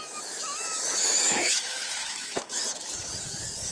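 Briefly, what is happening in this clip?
R/C monster truck driving hard on loose dirt.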